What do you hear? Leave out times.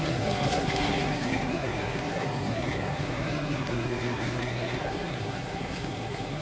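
Mercedes-Benz Citaro city bus under way: the engine runs with a whining tone that rises, holds and falls away several times as it moves through its gears.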